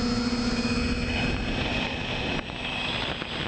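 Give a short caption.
Small camera drone's electric motors and propellers heard from on board: a steady buzzing whine over wind rush.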